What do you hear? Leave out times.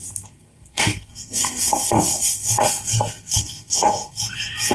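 Wooden rolling pin rolling out paratha dough on a wooden board (chakla): repeated short rubbing strokes.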